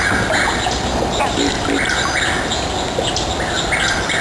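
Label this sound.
kayak paddle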